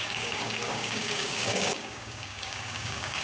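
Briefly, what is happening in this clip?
Pork, potatoes and green capsicum sizzling as they fry in a kadai, stirred with a long metal spatula that scrapes and knocks against the pan in several sharp clanks.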